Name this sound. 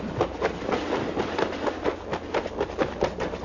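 taps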